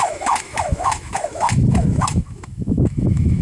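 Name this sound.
rope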